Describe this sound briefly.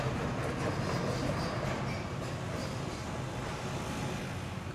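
Tracked demolition excavator at work, its diesel engine running with a steady low drone, with scattered clanks and crunches of steel as its demolition grab pulls at the building's steel framing.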